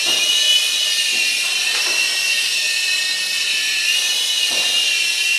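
Small electric toy RC helicopter flying, its motor and rotors giving a steady high-pitched whine that wavers slightly in pitch.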